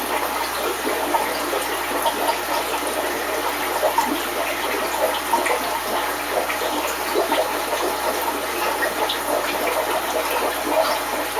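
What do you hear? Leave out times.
Aquarium filter water bubbling and trickling steadily, a continuous stream of small splashes.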